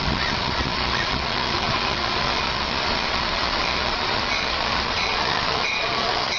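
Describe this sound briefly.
Amtrak Pacific Surfliner passenger train passing close by: a steady rolling rumble from the bilevel cars.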